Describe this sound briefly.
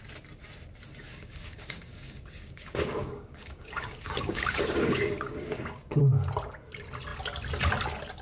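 Water splashing as a man washes his face with his hands over a washbasin.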